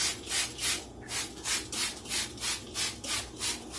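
Scrubber rubbing back and forth over the stove top, a rhythmic scratchy scrubbing at about three strokes a second that stops near the end.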